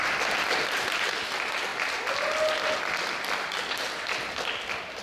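Audience applauding, starting all at once and thinning out toward the end.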